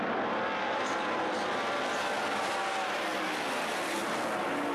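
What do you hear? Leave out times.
A field of winged dirt-track sprint cars racing at full throttle, their methanol-burning V8 engines running together in a loud, continuous blend that never drops off.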